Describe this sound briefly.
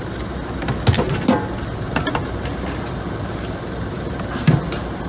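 Ramen stall cook's metal ladle, pots and bowls clinking and knocking as he ladles stock and sets out ramen bowls: a string of short knocks.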